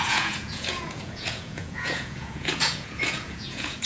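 Close-up mouth sounds of a man eating soft polau rice with his fingers: wet chewing, lip smacks and clicks, two or three a second at irregular spacing.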